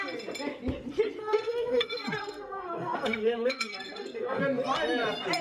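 Dice rattling and clinking as they are rolled again and again into a glass dish, over several people talking at once.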